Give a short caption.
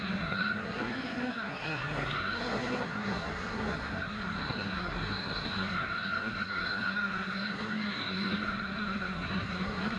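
SK450KK2 quadcopter's four motors and propellers buzzing in flight, heard close up from the camera on board. The pitch wavers up and down with throttle changes.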